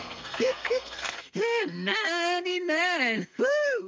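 A quick ratcheting clatter lasting about a second and a half, then a character's voice in long swooping whoops that rise and fall.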